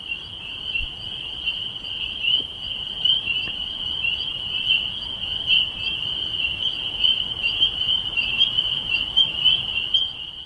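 A night-calling animal's steady, high-pitched trill, pulsing slightly, the sound of a night chorus by a pond.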